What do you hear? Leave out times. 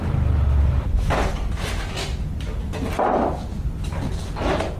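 Styrofoam packing and plastic wrap handled while a monitor is lifted out of its box: rubbing and rustling with scattered knocks.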